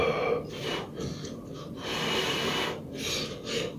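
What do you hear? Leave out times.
A man slurping instant ramyeon noodles and broth from a bowl: a run of slurps.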